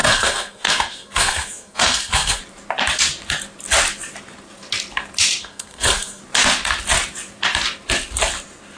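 A bar of soap being grated on a plastic slicer's metal julienne blades: a quick run of dry scraping strokes, about two a second, with short pauses about halfway through and near the end.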